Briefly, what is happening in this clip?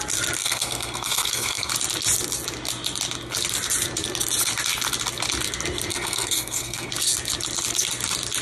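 Foil Pokémon booster pack being torn open and its cards handled: crinkling and a quick, irregular run of small clicks.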